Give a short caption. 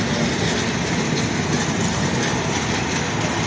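Indian Railways passenger coaches of a long-distance express rolling past close by: a steady rumble of wheels on rail, with a run of clattering clicks from the wheels crossing rail joints.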